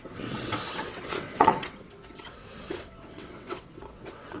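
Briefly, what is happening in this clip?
Chopsticks and utensils tapping and clicking against dishes in short, scattered strikes, with a few light clatters, as food is picked at during a meal.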